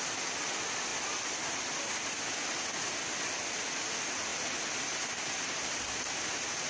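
Heavy rain falling, a dense, steady hiss with no breaks.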